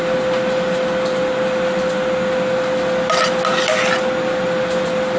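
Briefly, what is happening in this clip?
A large metal serving spoon clinking against the dishes as soft polenta is spooned onto a plate.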